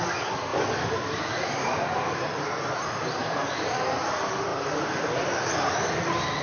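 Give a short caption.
Electric RC off-road buggies racing in the modified class, their motors whining up and down in pitch as they accelerate and brake, with tyre noise from the hall floor.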